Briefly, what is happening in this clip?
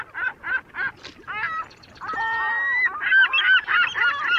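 A flock of geese honking, many calls overlapping, in long dense stretches broken by a few short pauses.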